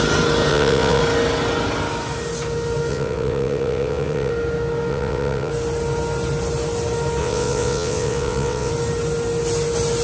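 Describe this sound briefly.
1998 Honda Civic's four-cylinder engine idling steadily, a constant hum over a low rumble, with a high hiss that cuts in and out several times.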